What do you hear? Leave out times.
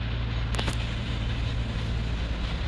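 DB Cargo Vectron locomotive hauling a freight train of coal wagons, a steady low rumble of the train running on the rails.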